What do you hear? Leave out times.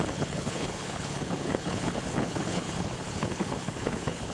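Suzuki V-Strom's V-twin engine running steadily at road speed, with wind rush over the microphone.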